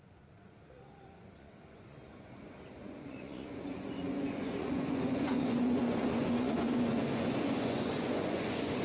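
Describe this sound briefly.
A diesel-hauled passenger train pulling into a station platform.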